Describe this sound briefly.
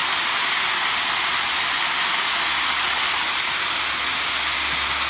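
Steady rush of water from a nearby waterfall.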